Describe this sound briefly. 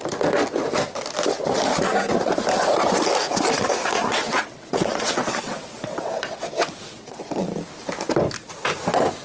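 A cardboard parcel being opened by hand: a utility knife slicing through packing tape, tape and paper tearing, and cardboard and packaging crinkling and scraping as the box is handled, in a run of irregular clicks and rustles.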